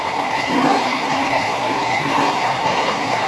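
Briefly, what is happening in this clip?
Passenger train coach rolling along the track, heard from the rear of the train: wheels running on the rails with a steady rumble and rattle and occasional sharp clacks.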